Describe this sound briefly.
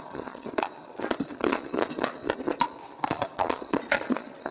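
Close-miked crunching of baked terracotta clay being bitten and chewed, a dense, continuous run of short, sharp crunches.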